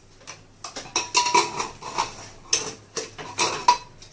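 Metal clanks and scrapes of an aluminium pressure cooker's lid being unlocked, worked free and lifted off the pot, with a couple of short ringing clinks; the pressure inside has fully dropped, so no steam hisses out.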